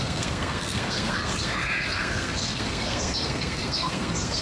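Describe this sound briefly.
Small birds chirping.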